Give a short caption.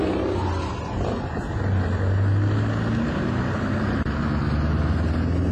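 A convoy of lorries driving past one after another, their diesel engines rising in pitch as they pull away.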